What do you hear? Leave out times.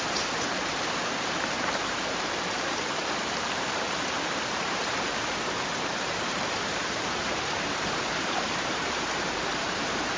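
A steady, even hiss with no pitch to it, holding at one level throughout.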